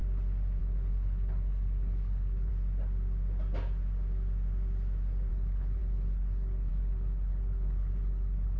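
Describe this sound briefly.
London double-decker bus engine running steadily, a low, unchanging hum heard from inside the bus.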